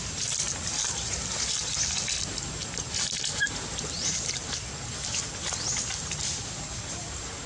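Baby monkeys moving about on dry dirt and leaves: scattered faint scuffs and rustles, mostly in the first half, with one brief high squeak a little past the middle, over a steady low rumble.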